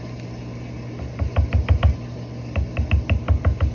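Quick light taps on a tabletop, about six a second, in two runs starting about a second in, as a button is being stuck down with multi-purpose glue.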